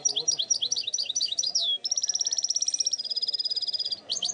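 European goldfinch singing: a run of quick rising chirps, then about two seconds of fast trills held at one pitch, stepping a little lower halfway through, before the quick chirps start again near the end.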